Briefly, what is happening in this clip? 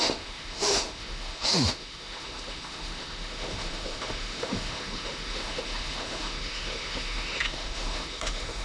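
Water lapping and trickling against the hull of a small fishing boat.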